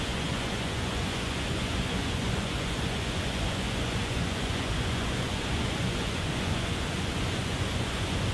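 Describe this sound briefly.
Waterfall pouring over a dam: a steady, unbroken rush of falling and splashing water.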